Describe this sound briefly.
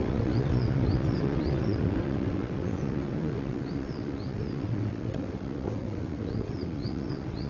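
Small birds chirping in short, rising notes that come in scattered runs, over a steady low rumble of outdoor background noise.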